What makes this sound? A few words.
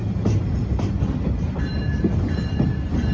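train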